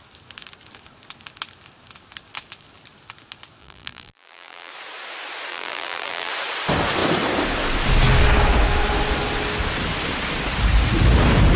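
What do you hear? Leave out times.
Campfire crackling with scattered sharp pops and snaps.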